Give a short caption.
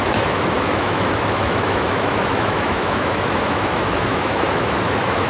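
Steady rushing of a shallow river flowing over stones.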